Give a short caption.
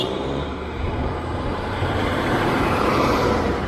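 Road traffic noise from passing vehicles.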